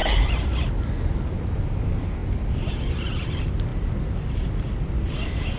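Wind buffeting the camera microphone: a loud, steady low rumble, with a few short rises in hiss.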